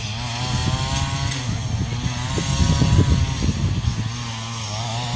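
Petrol brush cutter (string trimmer) running at a distance, cutting grass, its engine pitch wavering up and down as it works.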